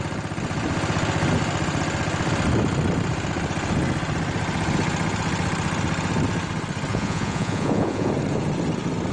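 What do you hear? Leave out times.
An engine running steadily with an even hum that holds its pitch.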